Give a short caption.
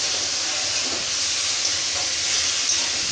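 Potato, onion and tomato bhujia sizzling in a kadhai, with a metal spatula scraping against the pan as it is stirred.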